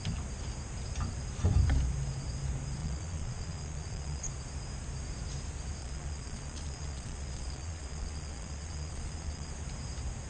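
Crickets singing in a steady, high-pitched, unbroken trill over a low background rumble, with a single thump about one and a half seconds in.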